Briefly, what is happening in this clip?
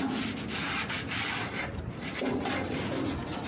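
Acetone-soaked cloth rag rubbing and wiping over the steel of a 1969 Mustang fender, a steady scuffing sound. This is the cleaning wipe that neutralises the fast-etch coating before rust encapsulator goes on.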